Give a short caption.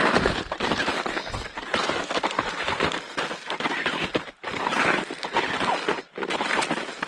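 Skis fitted with climbing skins swishing and scraping over snow in a run of strides on an uphill skin track, broken a few times by short gaps where the shots change.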